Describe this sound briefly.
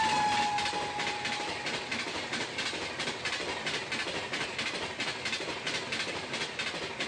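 WAP7 electric locomotive's shrill horn sounding as it approaches, its pitch dropping as the locomotive passes.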